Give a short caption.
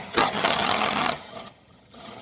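Cordless power driver running in two short bursts.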